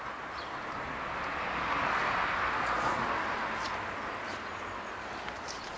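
A road vehicle passing by: a rushing noise that swells to a peak about two and a half seconds in and then fades away.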